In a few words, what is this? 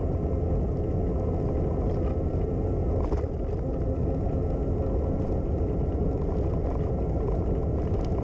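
wind noise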